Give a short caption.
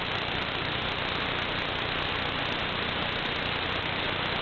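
Loud, steady hiss of static from the analog FPV video link's audio channel, recorded by the goggles' DVR, with no motor pitch heard in it. The pilot is unsure of its cause and suspects a low goggle battery.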